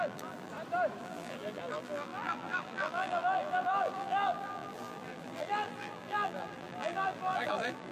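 Voices calling and shouting across a football pitch, too far off to make out words: short rising-and-falling calls from players and people on the touchline over a low open-air background.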